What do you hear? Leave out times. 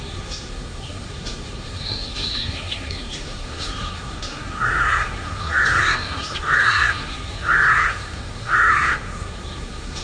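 Outdoor birdsong: small birds chirping on and off, over a steady low rumble.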